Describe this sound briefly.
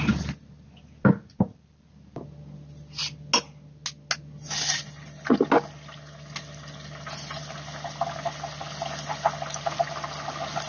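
Scattered clicks and knocks of handling.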